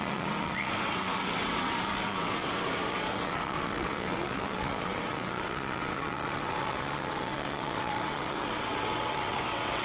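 Portable generator's small engine running steadily at a constant speed.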